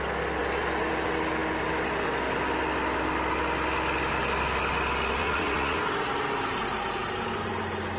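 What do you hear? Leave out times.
Caterpillar 120 motor grader's diesel engine running as the grader moves slowly across a dirt yard.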